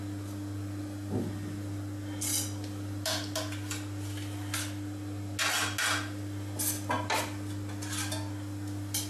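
Metal offset spatula and bench scraper scraping across a granite countertop and against each other while spreading chocolate thin: a string of short scrapes and clicks, loudest about halfway through.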